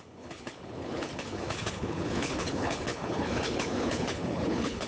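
Loud rumbling clatter with many irregular sharp clicks, swelling up over the first second.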